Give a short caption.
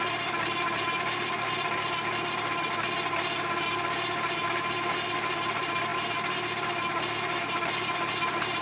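1.5 hp Sattley hit-and-miss engine being turned over by a V-belt from a tractor: a steady, whining mechanical drone of belt, pulleys and engines.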